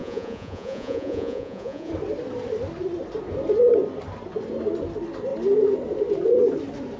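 Many domestic pigeons cooing at once, their low warbling coos overlapping without a break. One coo stands out louder about halfway through, and another near the end.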